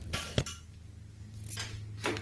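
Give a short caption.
Handling noise: scattered sharp clicks, taps and rustles as a phone camera is picked up and moved.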